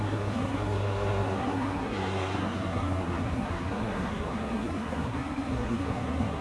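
Steady low drone of distant airport and traffic noise, with a constant hum under it and a short hiss about two seconds in.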